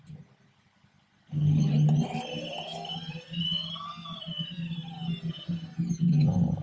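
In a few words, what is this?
robot arm motor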